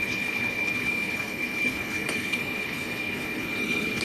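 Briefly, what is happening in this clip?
Fujifilm Instax Mini 9 instant camera whining steadily on one high pitch as its flash charges.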